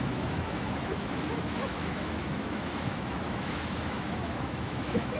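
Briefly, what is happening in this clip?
Wind on the microphone over a steady rush of water from a coastal passenger ship under way, with a low rumble underneath.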